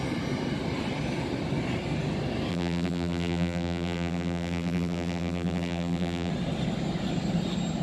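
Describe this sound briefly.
Airbus H125 helicopter's Safran Arriel turboshaft engine and main rotor running up on the ground: a steady turbine rush with a low tone that slowly rises in pitch as the rotor gathers speed.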